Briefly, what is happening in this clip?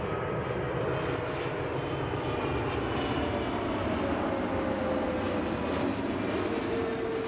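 Boeing 777 freighter's twin GE90 turbofans passing on landing approach.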